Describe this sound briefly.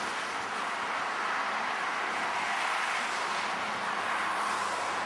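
Motorway traffic running past close by.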